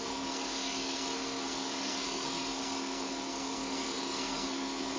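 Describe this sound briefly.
Sandblaster nozzle hissing as it blasts rust scale off a G-clamp's screw inside a blast cabinet, over a steady hum.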